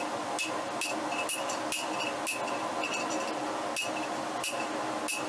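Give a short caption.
Hand hammer striking the top die of a blacksmith guillotine tool, forging a red-hot steel bar clamped between the dies.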